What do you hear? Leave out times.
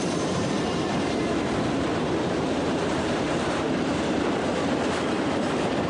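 Norfolk Southern freight train passing at speed.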